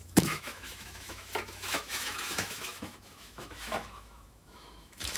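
A few light taps and knocks of things being handled on a workbench, then, near the end, the crinkling of a clear plastic bag as the bagged RC transmitter is picked up.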